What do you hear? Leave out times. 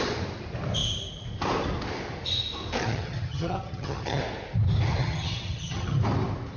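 Squash play in a walled court: the ball struck sharply again and again by racquets and off the walls, with low thuds and short squeaks of shoes on the wooden floor, all echoing.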